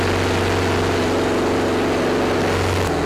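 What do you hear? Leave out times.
Vittorazi Easy 100 paramotor engine, a single-cylinder two-stroke, running loud and steady in flight.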